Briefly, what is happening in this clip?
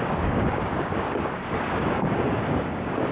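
Laser sailing dinghy moving fast at about 6 to 8 knots: a steady rush of water and spray along the hull, mixed with wind buffeting the microphone. There are occasional short sharp knocks.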